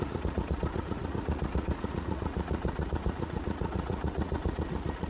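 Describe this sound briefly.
An engine running steadily, with fast, even firing pulses.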